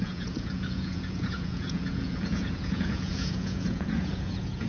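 A steady engine hum with a low rumble beneath it, and a sharp click about half a second in.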